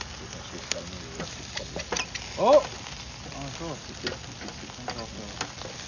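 Chicken sizzling over a charcoal grill, with scattered crackles and pops from the fat dripping onto the coals. About two and a half seconds in, a brief sound glides up and then down in pitch.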